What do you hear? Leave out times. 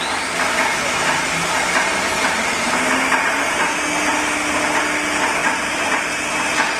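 Acctek CNC wood router with a multi-spindle drilling head running under dense, steady machine noise.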